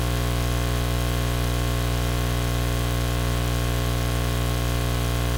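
Steady electrical hum with a constant hiss over it, with no programme sound, the kind of mains hum and static left on a capture of a TV or VHS recording once the audio has stopped.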